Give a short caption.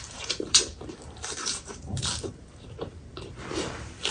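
A mouthful of chicken momo wrapped in lettuce leaves being bitten and chewed.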